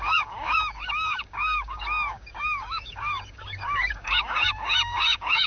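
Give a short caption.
A flock of gulls calling, rapid repeated arched cries overlapping one another.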